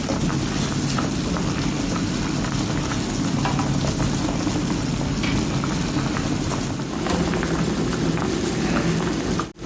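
Pot of chicken-feet soup at a rolling boil: faint, steady bubbling with many small pops. The sound drops out for a moment near the end.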